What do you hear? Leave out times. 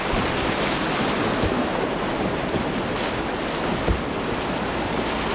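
Whitewater rapids rushing around a kayak: a steady rush of churning river water, with a few short knocks here and there.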